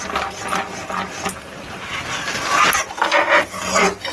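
Metal spoon stirring and scraping thick, frothy jaggery syrup in a steel pan, with a sharp knock of the spoon on the pan about three seconds in and a few lighter clinks after it. The syrup is cooked far enough to turn pale and is nearly at setting point for chikki.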